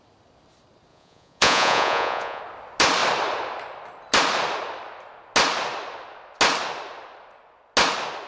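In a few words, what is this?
pistol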